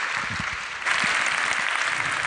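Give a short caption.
Audience applauding.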